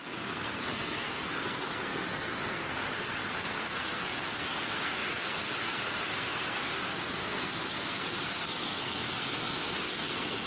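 Steady rush of water pouring over a small concrete weir and down its spillway channel, with a brief dropout right at the start.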